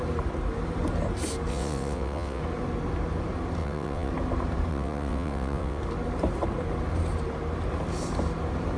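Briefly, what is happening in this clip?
A 4x4's engine running low and steady, heard from inside the cab, as the vehicle creeps down a rough grassy trail. A few light clicks and knocks come from the vehicle working over the uneven ground.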